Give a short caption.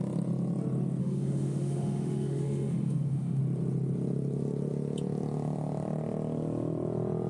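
Traffic of cars and motorbikes going round a hairpin bend, their engines rising and falling in pitch as they slow and accelerate past.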